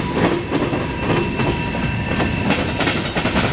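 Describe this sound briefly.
Freight cars of a passing CSX mixed freight train, their steel wheels rumbling and clicking steadily over the rails. High thin wheel squeal comes and goes throughout, from the flanges as the train rounds the curve.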